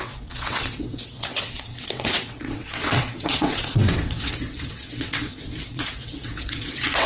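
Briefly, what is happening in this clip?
Cardboard box and plastic wrapping handled during unboxing: irregular rustling, scraping and crinkling as the seal is worked open.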